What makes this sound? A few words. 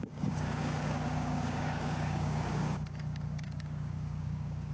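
spray paint can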